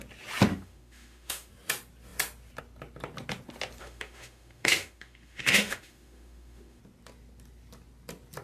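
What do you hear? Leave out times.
Small neodymium magnetic balls clicking and snapping together as they are pressed into sheets and blocks and set onto a model, in irregular sharp clicks with a few louder snaps.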